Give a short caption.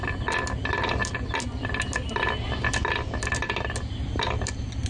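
Balls rolling and rattling down wooden zigzag marble-run tracks. In the later part, glass marbles click against each other and the wood in quick, irregular clicks.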